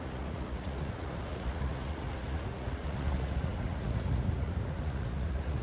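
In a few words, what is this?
wind and water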